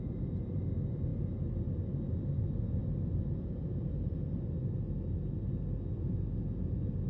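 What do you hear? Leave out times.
Steady cabin noise of a jet airliner climbing after takeoff: an even rumble of engines and rushing air heard from a window seat over the wing, with a steady hum running through it.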